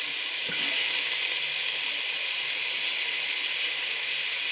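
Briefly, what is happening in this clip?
Cauliflower and potatoes frying in oil and spices in a metal degchi.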